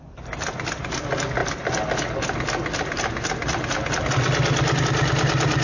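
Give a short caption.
Singer 212U double-needle industrial sewing machine, servo-driven, stitching at speed with a fast, even needle clatter.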